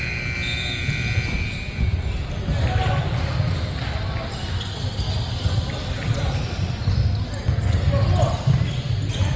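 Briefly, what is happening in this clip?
Basketball bouncing and dribbling on a hardwood gym floor, with footfalls, brief high sneaker squeaks now and then, and indistinct voices of players and spectators, all echoing in a large hall.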